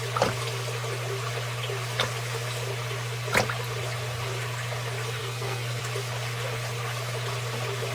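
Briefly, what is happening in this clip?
Snapping turtle biting at and gulping a smelt in shallow water.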